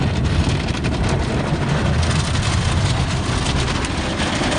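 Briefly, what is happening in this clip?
Automatic car wash heard from inside the car: water spray and rotating brushes working over the glass and body make a loud, steady wash of noise over a low rumble.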